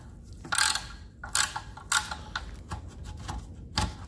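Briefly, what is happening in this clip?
Irregular metallic clicks and scrapes of a hand tool turning out a 4 mm Allen head screw, a few of them coming in quick little clusters.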